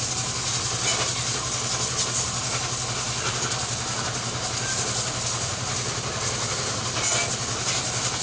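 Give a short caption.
An engine running steadily at idle with an even low hum, while water from a garden hose splashes and hisses against a van body.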